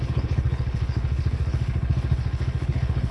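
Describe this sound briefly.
Bajaj Dominar 400's single-cylinder engine running as the bike is ridden, under a loud, steady low rumble.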